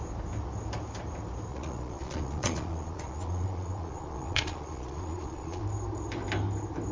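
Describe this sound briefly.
Nut driver backing hex-head screws out of an air-conditioner condenser's top panel: scattered light metal clicks and ticks, over a steady low hum and insects chirping in a constant high trill.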